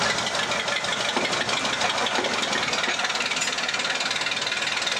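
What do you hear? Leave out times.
Diesel engine sound of a Ruston 48DS shunter running steadily as it hauls a van, with a momentary dip in level late on.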